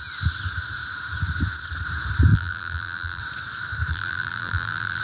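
Mass chorus of 17-year periodical cicadas singing: a loud, steady, unbroken drone with a high hiss above it, and a few soft low bumps underneath.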